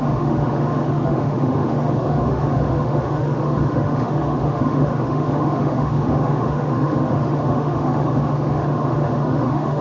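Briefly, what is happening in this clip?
A steady low mechanical hum, unchanging throughout.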